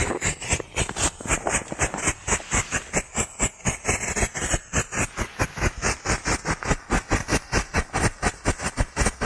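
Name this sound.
firework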